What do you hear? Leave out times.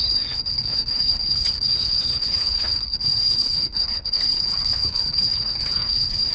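Insects, likely crickets, trilling in a steady, continuous high-pitched chorus.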